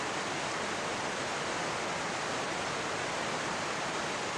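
Steady rush of the Carbon River, a glacier-fed river, its water running as an even, unbroken noise.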